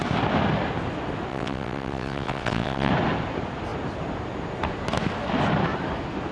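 Aerial fireworks shells bursting: about half a dozen sharp bangs, with low rumbling booms swelling roughly every two to three seconds.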